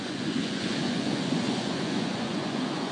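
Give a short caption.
Ocean surf.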